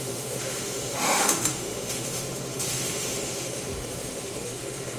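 Hot dogs sizzling in a frying pan, a steady hiss that swells briefly about a second in.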